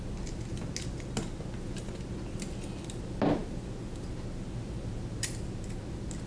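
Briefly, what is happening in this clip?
Light, scattered clicks and taps of a hex screwdriver, small screws and a carbon-fibre drone frame being handled as a motor is screwed onto the frame arm.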